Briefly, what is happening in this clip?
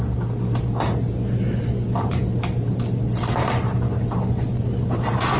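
Hands handling a plastic model ship hull and tape: soft scraping and rustling as the stern halves are pressed together and taped.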